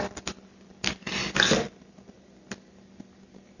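Cards being handled: a few faint clicks and one short soft rustle about one and a half seconds in, as a card is drawn from the deck.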